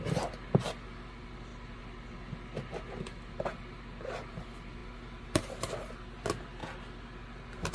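Rotary cutter slicing through cotton fabric along an acrylic ruler on a cutting mat: a few short rasping cuts, with scattered light clicks and taps as the ruler and cutter are set down and moved.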